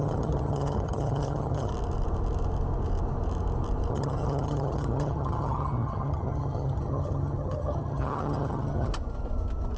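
Steady low rumble of road and engine noise heard inside a moving car at highway speed, with a short rush of noise about eight seconds in and a sharp click just after.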